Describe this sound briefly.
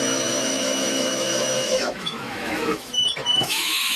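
Haas TM-1 CNC mill's spindle running and an end mill cutting aluminium under flood coolant, a steady machine whine with cutting noise.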